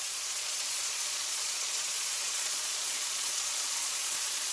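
Seaweed stems and onion frying in oil in a wok, a steady sizzle.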